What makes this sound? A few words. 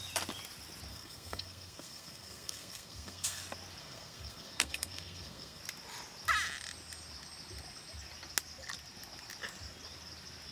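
knife scraping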